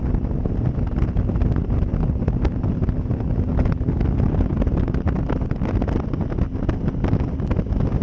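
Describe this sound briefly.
Wind rushing over the microphone of a Triumph Tiger 800 XCx motorcycle riding at road speed, with the bike's three-cylinder engine running steadily underneath.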